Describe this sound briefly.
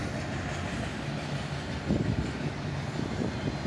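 Double-stack intermodal well cars of a fast freight train rolling past: a continuous rumble and rattle of steel wheels on rail, broken by irregular knocks and clanks.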